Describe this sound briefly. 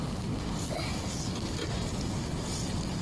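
Marinated steaks sizzling on a charcoal grill grate, with sharp clicks of metal tongs against the grate and meat as the steaks are turned.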